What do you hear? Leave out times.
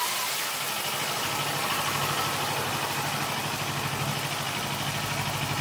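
Motorcycle engine idling steadily while the bike waits at a traffic light.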